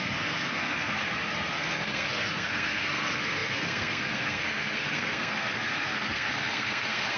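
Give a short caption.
Model electric trains running on a model railway layout: a steady whirring rattle of small locomotive motors and wheels on the track.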